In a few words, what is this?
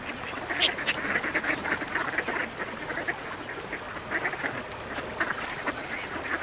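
duck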